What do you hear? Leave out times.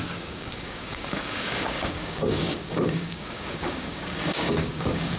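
Laundry being pushed by hand into the drum of a Candy 137 front-loading washing machine: cloth rustling with irregular bumps and knocks.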